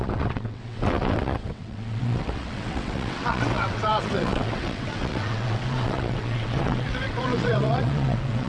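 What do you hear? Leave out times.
Twin Mercury Verado 350 outboard engines running at speed while the boat is put through turns: a steady engine hum under rushing water from the hull and wake, with wind buffeting the microphone.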